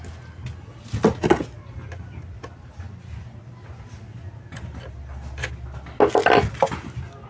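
Sharp metallic clicks and knocks of pliers and a small bolt and nut being handled on a floodlight's metal mounting bracket. They come in three short clusters, the loudest about six and a half seconds in.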